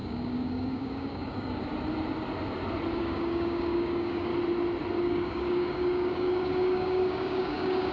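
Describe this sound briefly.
PKP EP07 electric locomotive hauling passenger coaches as it starts away.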